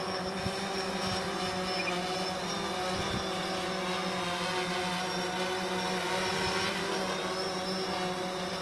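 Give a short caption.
DJI Phantom 4 quadcopter's propellers whining as it hovers in gusty wind, the pitch wavering up and down as the motors correct against the gusts, with wind buffeting the microphone.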